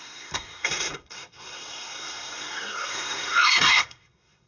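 Red cordless drill driving a screw into a pine slat. It starts with a couple of short trigger blips, then runs as a steady motor whine that slowly drops in pitch. It ends in its loudest burst, with the pitch falling, and stops about four seconds in.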